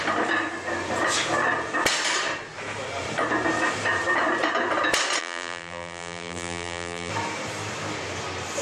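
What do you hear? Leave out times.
Plates on a loaded barbell clanking against the floor during deadlift reps.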